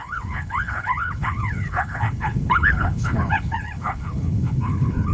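Coyote submissive whimpers and yips: a rapid run of short, high, wavering calls that stops shortly before the end, over a low wind rumble on the microphone.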